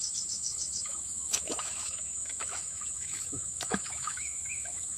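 A hooked snakehead splashing at the water's surface as it is reeled to the bank: a few sharp splashes, the clearest about one and a half seconds and four seconds in, over a steady high insect drone.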